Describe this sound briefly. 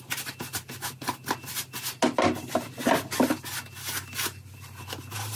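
Cloth wiping and rubbing a damp Red Wing Silversmith boot of Copper Rough and Tough leather: a run of soft scuffs and strokes, with a few louder knocks and rubs as the boot is handled.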